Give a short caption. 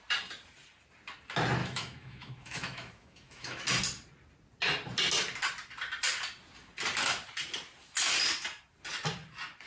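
AK-47 being stripped by hand: irregular metallic clicks, clacks and scrapes as parts are unlatched, slid off and set down on a wooden table.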